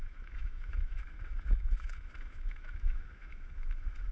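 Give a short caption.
Wind buffeting the microphone of a camera riding on a mountain bike during a fast descent of a dirt trail: a continuous low rumble, with small knocks and rattles from bumps in the trail.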